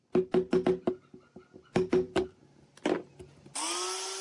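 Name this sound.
chisel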